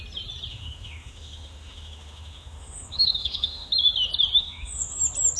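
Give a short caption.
Several songbirds singing, a busy mix of chirps, trills and quick rising and falling notes, loudest in bursts about a third and half way through. A faint low rumble lies underneath.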